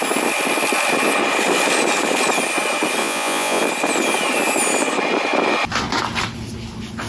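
Power drill spinning a sanding disc against a maple burl bowl turning on the lathe: a steady high whine over the rasp of abrasive on wood. It cuts off about five and a half seconds in, leaving a few quiet clicks and handling sounds.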